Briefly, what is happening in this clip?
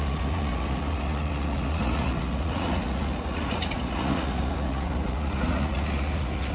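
Heavy diesel engine running steadily with a deep, even drone, with several brief hisses over it.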